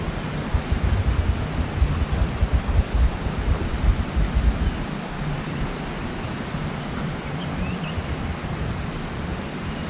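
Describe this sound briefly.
A small cascade pouring over a stone weir into a rocky mountain stream.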